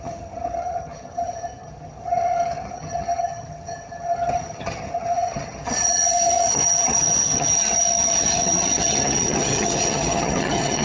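Vintage CTA 'L' car's steel wheels rolling on curved track, breaking into a loud, steady high-pitched squeal about halfway in as it passes close by, with sharp clicks over the rail joints. Before the squeal, a mid-pitched tone pulses about every half second.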